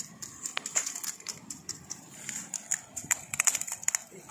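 Close handling noise: scattered light clicks and rustles, with a sharper click about three seconds in.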